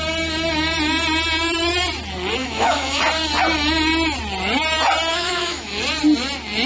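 Radio-controlled car's motor whining. Its pitch holds steady for about two seconds, then repeatedly dips and climbs again as the throttle is eased off and reopened.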